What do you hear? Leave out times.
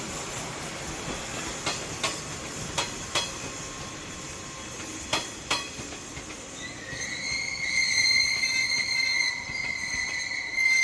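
A JR West 381 series electric train running slowly, with a steady rumble and its wheels clicking irregularly over rail joints.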